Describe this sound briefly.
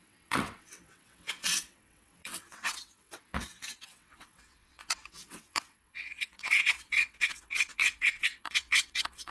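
A screwdriver scraping and prying at rusted steel, with many small clicks and taps of metal parts being handled as the heater is taken apart.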